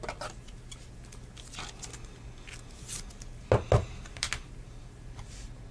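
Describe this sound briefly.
Trading cards being handled and slid into clear plastic sleeves: light rustling and scattered clicks of plastic and card stock.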